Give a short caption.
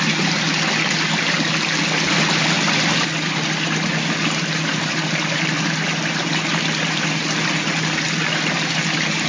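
Water pouring from two pipes into a koi pond, a steady splashing rush.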